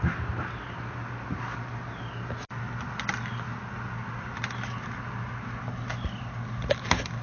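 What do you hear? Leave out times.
Scattered small clicks and knocks of food preparation: a knife cutting sausage against a metal boil basket and pot, and garlic cloves handled on a wooden table. A steady low hum runs underneath.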